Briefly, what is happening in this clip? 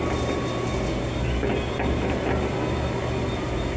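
Fireworks going off in a rapid string of pops and crackles, muffled through an office window pane.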